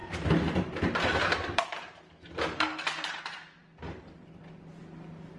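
Crinkling and rustling of food packaging being handled, in two bursts full of sharp crackles. A faint steady low hum follows.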